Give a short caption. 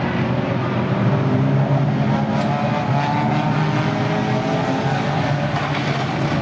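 A pack of banger-racing cars running hard around the track, several engines at once revving up and down without a break.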